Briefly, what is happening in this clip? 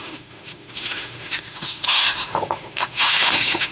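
Pages of a picture book being opened and turned by hand: faint paper rustling and crinkling with scattered small clicks.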